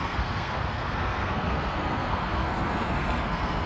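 Steady distant roar of a Boeing 777-300ER's GE90 engines as the airliner rolls out on the runway after landing, with a fluttering low rumble underneath.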